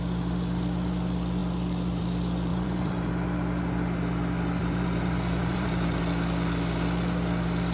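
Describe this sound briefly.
Tamco S7000 tracked combine harvester running steadily while harvesting corn: a continuous engine hum mixed with the clatter of its cutting and threshing machinery.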